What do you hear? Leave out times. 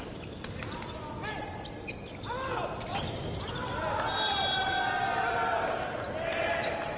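Indoor volleyball rally: sharp ball hits and shoe squeaks on the court.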